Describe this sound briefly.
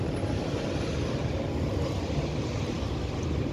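Container freight train rolling past, a steady low rumble with no distinct clanks or horn, heard from high above.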